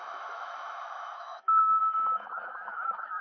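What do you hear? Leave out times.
Scuba diver breathing through a regulator underwater: two drawn-out inhalations heard as a steady hiss, with a gurgling rush of exhaled bubbles between them that starts with a brief whistling squeal.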